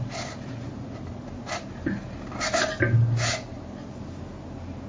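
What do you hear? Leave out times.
A woven lamp wick rubbing and scraping as it is worked by hand into a brass oil-lamp burner tube.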